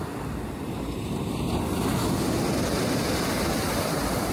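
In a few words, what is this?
sea waves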